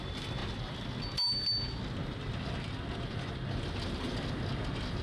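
Burn Standard tramcar running with a steady low rumble, and a bell struck twice with a bright ring about a second in.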